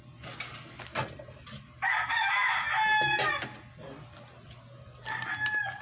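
A rooster crowing: one loud crow about one and a half seconds in, lasting about a second and a half, then a fainter call near the end.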